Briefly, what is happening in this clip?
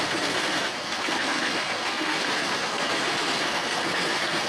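Florida East Coast Railway freight train of open-top hopper cars rolling past close by: a steady rumble and rattle of the cars, with the regular clickety-clack of wheels passing over rail joints.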